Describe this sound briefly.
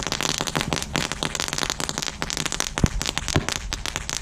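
Red cannon fuse burning after laser ignition: a dense, fast, irregular crackle as it spits sparks.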